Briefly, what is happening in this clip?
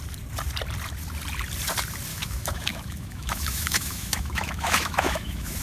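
Hands splashing and sloshing in shallow muddy paddy water, with many small irregular splashes and trickles, over a low steady rumble.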